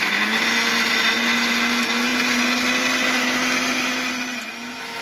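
Electric mixer grinder switched on and running, its motor giving a steady whine as it grinds chopped onions into a paste; the tone changes and dips briefly about five seconds in.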